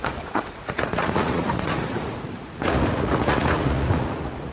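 Fireworks display: rapid sharp cracks and pops from bursting shells and fountains, then about three seconds in a sudden louder, denser barrage of bursts.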